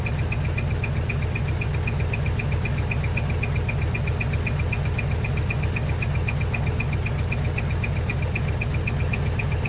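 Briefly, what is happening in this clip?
Decorated truck's diesel engine idling through a manifold-split (mani-wari) exhaust, a steady, rapid, even pulsing beat.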